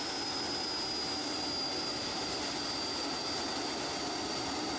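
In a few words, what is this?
jet engine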